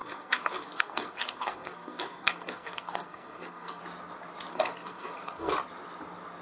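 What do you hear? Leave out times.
A person chewing and crunching mouthfuls of food, raw leafy greens among them, with frequent sharp mouth smacks and clicks.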